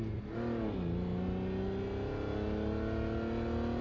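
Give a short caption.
Engine note of a 1969 Marcos 3 Litre coupe's Ford 3-litre V6, heard from inside the cabin while driving.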